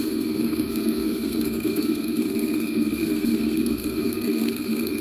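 Home-built Bedini motor, built from a fan motor, running steadily with a continuous hum and a thin, steady high whine.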